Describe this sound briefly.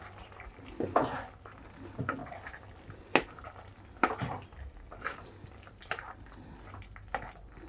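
Wooden spatula stirring chunks of chicken kebab through thick masala gravy in a steel kadai: irregular scrapes and light knocks against the pan, with the gravy cooking on the flame.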